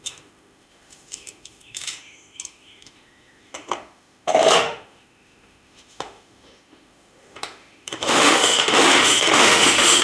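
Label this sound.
vegetable chopper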